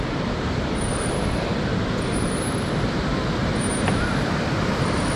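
Steady rushing noise of wind buffeting the microphone and bicycle tyres rolling on an asphalt path while riding.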